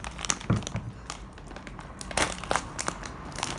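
Plastic-film wrappers of individually packaged beni-imo tarts crinkling as they are handled, in a run of irregular crackles, the loudest about two seconds in.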